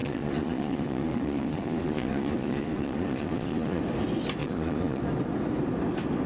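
Steady low rumble of cabin noise inside an Airbus A320 airliner in flight: engine and airflow noise heard through the fuselage, with a few faint clicks.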